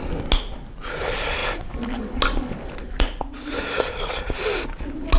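Close-miked eating sounds from a man eating singju salad with his hands: chewing and mouth noises, broken by a few sharp clicks.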